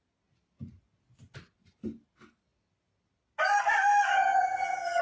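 Rooster crowing: one long crow starting about three seconds in, holding its pitch and then stepping down near the end. A few soft taps come before it.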